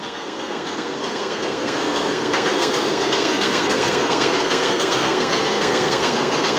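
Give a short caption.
New York City subway train running through the station at speed without stopping, with a heavy rumble and wheel clatter.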